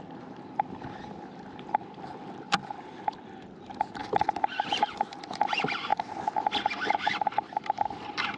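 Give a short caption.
Baitcasting fishing reel being cranked in.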